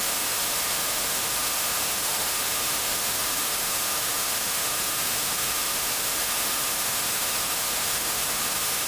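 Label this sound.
hiss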